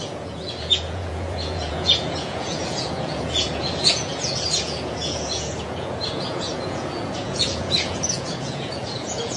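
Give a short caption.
Wild birds chirping and calling.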